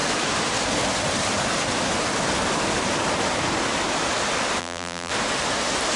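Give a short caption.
Small sea waves breaking and washing up a sandy beach right at the microphone.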